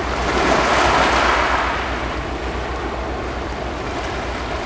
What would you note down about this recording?
Sound of the waves, On the coast, Zoom H2n MS+XY +Sptial Audio